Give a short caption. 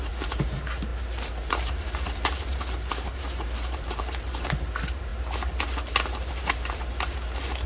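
Australian polymer banknotes being counted through by hand: a light, irregular run of crisp flicks and rustles as each note is peeled off the fanned stack.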